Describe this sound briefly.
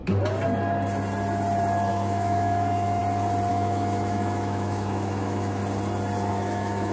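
Triton T90z electric shower starting up: a quick rising whine settles into a steady tone over a low hum, with water spraying from the shower head.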